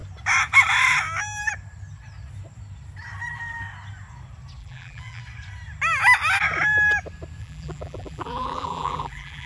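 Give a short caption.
Gamecock roosters crowing repeatedly, about seven crows from different birds at different distances.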